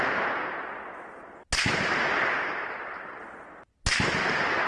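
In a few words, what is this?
rifle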